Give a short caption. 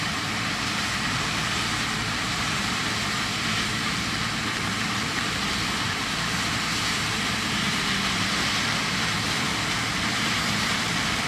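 Zetor tractor diesel engine running steadily as it pulls a loaded trailer over stubble.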